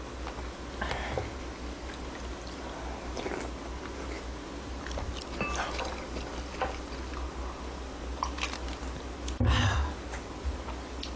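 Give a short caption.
A person eating close to a microphone: chewing and biting, with scattered light clicks.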